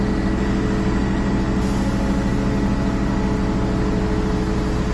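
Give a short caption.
Large mobile crane's diesel engine running.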